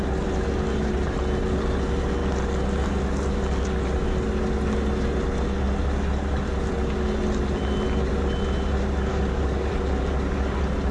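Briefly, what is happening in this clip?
Scania truck's diesel engine running steadily as the truck and trailer reverse, with a reversing alarm beeping in a quick on-off pattern through the first part.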